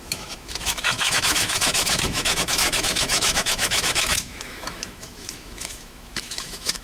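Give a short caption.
Sandpaper rubbed by hand back and forth over the plastic-covered handle of a vintage locking wrench held in a vise: three spells of quick, even scratching strokes with short pauses between.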